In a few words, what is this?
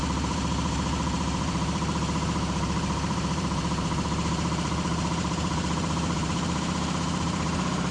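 car engine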